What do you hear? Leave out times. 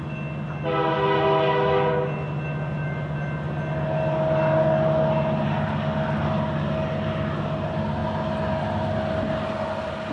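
Multi-chime air horn of a freight train's lead locomotive, a Union Pacific SD90MAC, blowing the grade-crossing signal: long, long, short, long.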